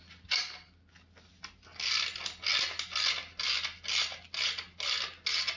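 Ratchet wrench turning the threaded screw of an Eastwood MacPherson strut coil spring compressor: a couple of sharp clicks as the wrench is fitted, then quick, evenly spaced ratcheting strokes, about two or three a second, from about one and a half seconds in.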